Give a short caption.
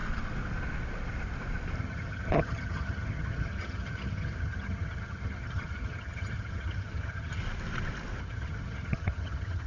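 Wind rumbling on the microphone over choppy water around a small boat.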